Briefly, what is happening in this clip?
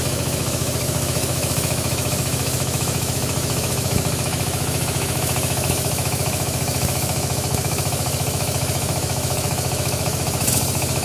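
Single-cylinder S195 diesel engine of a 12 HP power tiller running steadily with an even, unchanging beat.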